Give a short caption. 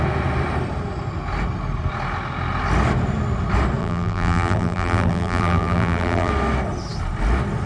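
Heavy diesel earthmoving machinery running steadily, with repeated sharp metal clanks and knocks through much of the stretch.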